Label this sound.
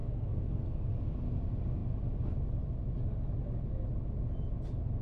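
bus engine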